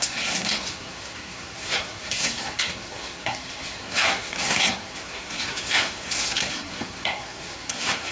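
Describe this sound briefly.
Ratchet wrench clicking in short, irregular runs, with metal creaks and taps, as it turns a screw-type puller that presses a motor shaft out of a squirrel cage blower wheel's hub.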